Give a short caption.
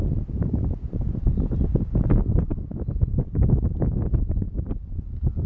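Wind blowing across the camera's microphone, a loud, uneven low buffeting that rises and falls in gusts.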